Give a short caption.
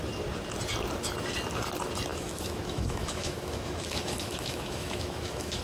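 A dog licking and chewing food from a stainless steel tray: faint, scattered wet clicks and smacks.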